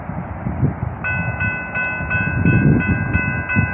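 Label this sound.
crossing bell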